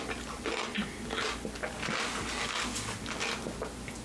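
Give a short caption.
Close-miked chewing of a mouthful of whole dill pickle topped with whipped cream.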